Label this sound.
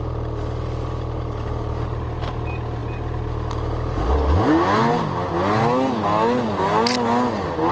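snowmobile engine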